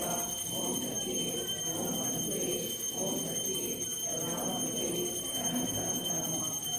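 Puja hand bell rung continuously, holding several steady high ringing tones, over a group of voices chanting.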